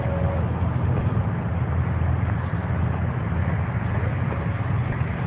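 Wind buffeting the microphone outdoors, a steady low rumble with no distinct engine or voice.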